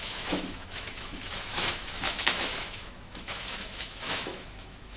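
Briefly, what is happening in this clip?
Clear plastic packaging bag crinkling and rustling irregularly as it is pulled open and handled.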